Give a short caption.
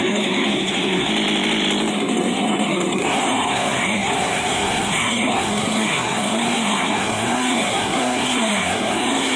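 Poulan 5400 two-stroke chainsaw running loudly.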